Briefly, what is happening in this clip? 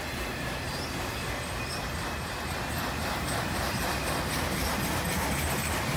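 CN freight train's autorack cars rolling past: a steady rumble of steel wheels on rail.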